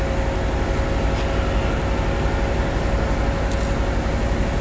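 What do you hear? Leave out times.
1962 Lincoln Continental convertible's power top mechanism running as the top folds down into the trunk: a steady motor hum over the 430 V8 idling.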